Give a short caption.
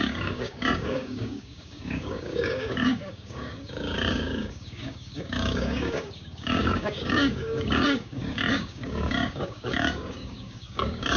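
Hungry pigs in pens squealing and screaming almost without pause, many loud overlapping calls mixed with grunts, with a few sharp knocks among them.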